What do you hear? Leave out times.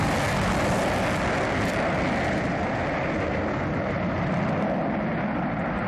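Jet engine noise from a B-1B bomber's four turbofans as it moves along the runway.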